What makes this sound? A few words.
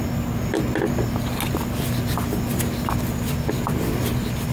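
hex key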